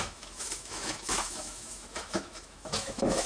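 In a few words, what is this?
box cutter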